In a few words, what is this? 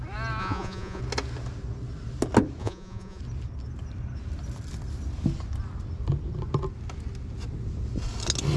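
cat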